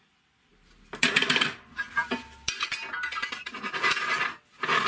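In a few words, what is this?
metalworking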